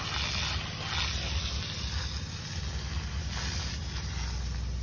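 Fire hose jet hissing as water sprays onto a smouldering tree stump, over a steady low rumble.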